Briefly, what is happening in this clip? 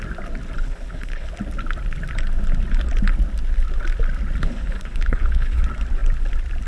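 Underwater sound through a camera's waterproof housing.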